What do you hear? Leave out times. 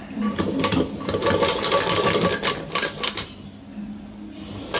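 Sewing machine stitching down the centre of a row of fabric dori cords, its needle clattering rapidly in two runs.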